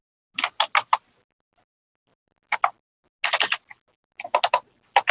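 Computer keyboard typing: several short bursts of rapid keystrokes with brief pauses between them.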